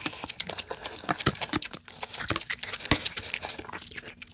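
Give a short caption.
Close-miked eating.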